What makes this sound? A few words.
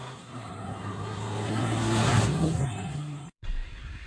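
motorcycle engine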